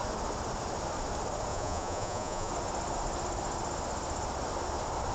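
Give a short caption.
Insects chirring outdoors.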